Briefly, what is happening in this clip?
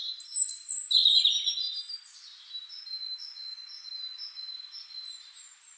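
Songbirds singing and chirping in high, thin warbling phrases and whistles that come and go in bursts, with a couple of short lulls.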